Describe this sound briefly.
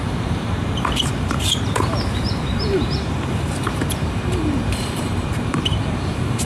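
Tennis balls struck by rackets and bouncing on the court.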